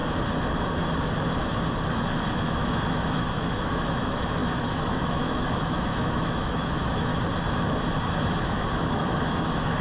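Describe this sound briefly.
Steady wind rush on an action camera's microphone while riding an electric scooter at speed, with a few faint steady tones in it.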